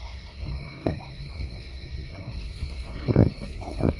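Chickens settled on a roost, giving a few soft, short murmurs over a steady high insect chirr. There are a few knocks and bumps, about a second in and again near the end.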